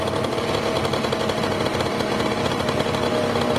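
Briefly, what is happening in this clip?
Honda Super Dio's 50 cc two-stroke scooter engine idling steadily, warmed up, while its carburetor adjusting screw is turned.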